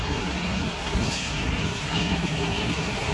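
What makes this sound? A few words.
diesel train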